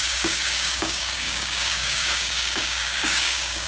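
Spaghetti being tossed and stirred in a hot frying pan with a plastic pasta fork: a steady sizzle from the pan, with a few light clicks of the utensil against the pan.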